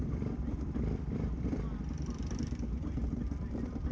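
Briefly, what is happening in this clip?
ATV engine running steadily under way on a dirt trail.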